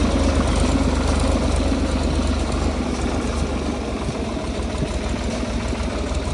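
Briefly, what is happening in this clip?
New Holland 5500 tractor's 55-horsepower diesel engine running steadily as it tows a paddy thresher over rough field ground.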